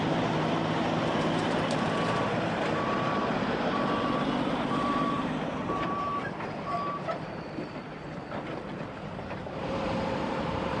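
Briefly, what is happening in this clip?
Heavy diesel dump trucks and earthmoving machinery running.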